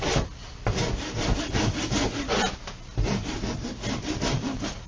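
Wood rasp worked rapidly back and forth over a deer leg lamp kit's mold, shaving it down to fit the leg: a rough scraping of quick strokes, broken by short pauses between runs.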